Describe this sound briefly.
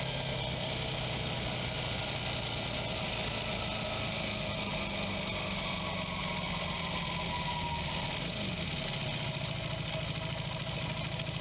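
1982 Honda CB400N Superdream's air-cooled parallel-twin engine running on the road, with wind rushing past the fork-mounted microphone.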